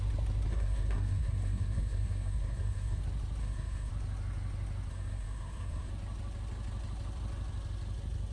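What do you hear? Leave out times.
Citroën CX 25 GTI Turbo 2's turbocharged 2.5-litre four-cylinder engine idling steadily with a low rumble. Three sharp clicks come at intervals over it.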